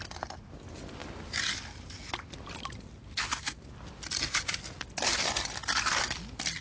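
Irregular bursts of wet crunching and scraping, like icy slush being worked, loudest and densest in the second half.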